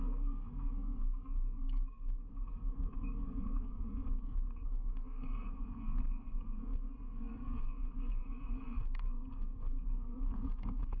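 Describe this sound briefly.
Mountain bike being ridden over a dirt forest trail, heard close through the rider's camera: a continuous loud rumble of tyres rolling over the ground, with many short knocks and rattles as the bike goes over bumps.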